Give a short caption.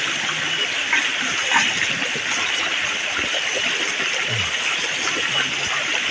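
A stream rushing steadily over rocks, with scattered faint clicks.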